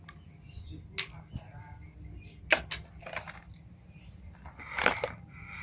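Scattered sharp clicks, taps and rustling from hands handling a homemade rubber-band toy pistol and a cardboard box. The loudest click comes about halfway through.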